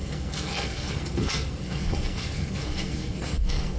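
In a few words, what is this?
paper towel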